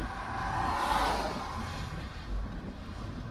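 A vehicle passing on the road, its tyre hiss swelling and fading about half a second in, over a low steady rumble.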